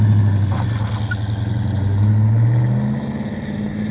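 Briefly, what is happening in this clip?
Car engine revving repeatedly in short rising pulls as cars accelerate out of a lot.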